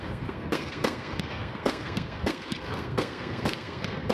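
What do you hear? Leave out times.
Aerial fireworks bursting in a rapid, irregular series of sharp bangs over a continuous din.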